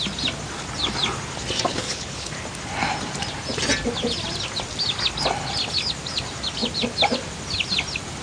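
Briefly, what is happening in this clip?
Birds chirping: a steady run of short, high chirps, with occasional lower calls.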